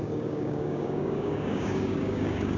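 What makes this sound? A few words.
motorcycle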